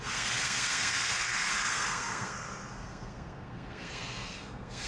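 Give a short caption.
Breaths blown by mouth into the valve of an inflatable Aeromax F-35 toy jet.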